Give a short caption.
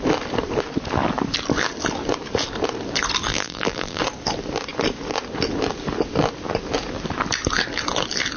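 Close-miked eating of marinated raw crab: rapid, irregular crunching and wet chewing as the crab shell and meat are bitten and chewed.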